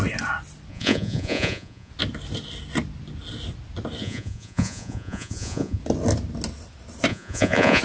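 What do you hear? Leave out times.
Scalpel blade scraping and slicing along the old glued spine of a vintage paperback, teasing off its partly detached cover, with paper rustling and scattered small clicks and taps as the book and tools are handled.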